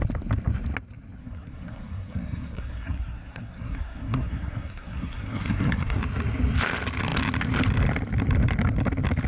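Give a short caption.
Choppy sea water splashing and sloshing against a plastic sit-on-top kayak as it is paddled, in irregular surges of spray. Wind rumbles on the microphone underneath.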